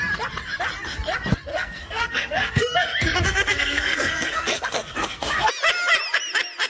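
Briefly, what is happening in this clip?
Several people laughing and giggling together, many voices overlapping.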